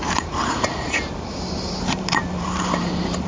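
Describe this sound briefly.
Knife slicing a red pepper on a stainless steel plate: sharp clicks and taps of the blade striking the plate.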